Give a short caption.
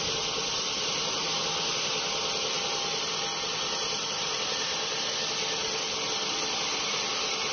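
Band sawmill blade sawing lengthwise through a wet teak log, a loud, steady noise of the running saw and the blade in the wood.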